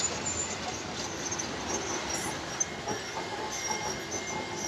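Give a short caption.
Alexandria Raml tram pulling into the station right alongside.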